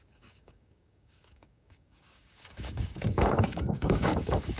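Folded paper poster being handled and folded up: rustling and crinkling paper, starting a little past halfway after a quiet start.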